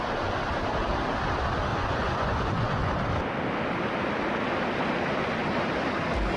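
Steady rush of stream water pouring over rock slabs and small cascades. The sound turns a little duller about three and a half seconds in.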